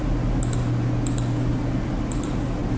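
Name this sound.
computer mouse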